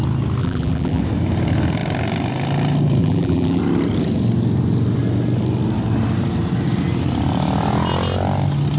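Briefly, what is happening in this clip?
Motorcycles riding past one after another in a continuous procession, a mix of sports, touring and cruiser bikes. Their overlapping engine notes rise and fall in pitch as each bike passes and pulls away.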